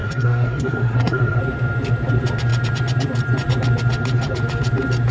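Ratchet wrench clicking in a fast, even run, about eight clicks a second and densest from about halfway in, as the exhaust mounting bolts are done up. A steady low hum runs underneath.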